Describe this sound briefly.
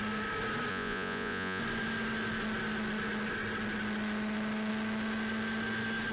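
Motorcycle engine running steadily at cruising speed.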